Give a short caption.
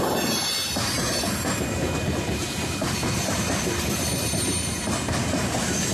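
Covered hopper cars of a Union Pacific grain train rolling past at speed: a steady rumble and clatter of steel wheels on the rails, with brief high wheel squeals now and then.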